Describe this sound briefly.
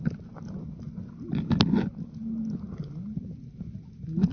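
Muffled underwater sound from a camera held below the surface while snorkeling: a low rumbling and sloshing that swells and fades, with scattered sharp clicks and knocks.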